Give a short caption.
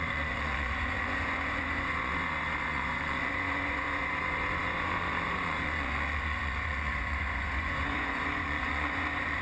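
BMW R1200S's 1170 cc flat-twin boxer engine running hard at track speed, mixed with a steady wind rush.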